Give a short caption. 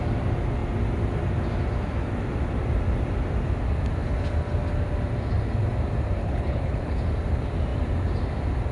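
Steady low rumble of outdoor background noise, unbroken and without distinct events.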